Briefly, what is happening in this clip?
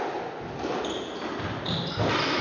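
Squash rally: the ball cracking off rackets and the walls at irregular intervals, with court shoes squeaking sharply on the wooden floor between shots.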